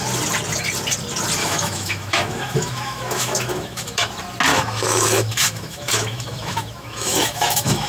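Pot of clam soup boiling under its lid on a wood-fired stove, with scattered short clicks and pops; a denser cluster comes about four and a half seconds in.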